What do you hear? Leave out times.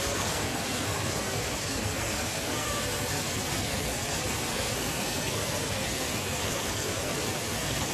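Steady rush of a mountain stream, water flowing over a rocky bed.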